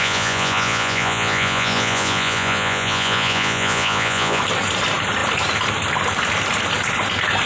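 Heavy rain falling steadily onto standing floodwater: an even hiss dotted with many small drop ticks.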